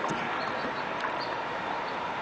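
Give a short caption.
Steady water noise from a small boat moving along a canal.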